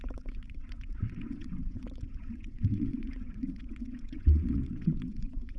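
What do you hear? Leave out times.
Muffled water sloshing and gurgling, as heard by a camera held underwater while snorkeling. The sound is deep and churning, with irregular low thuds and gurgles.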